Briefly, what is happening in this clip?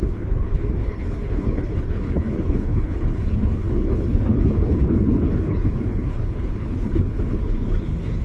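Electric passenger train running along the line, heard from the driver's cab: a steady low rumble of wheels on rail, swelling slightly a couple of times.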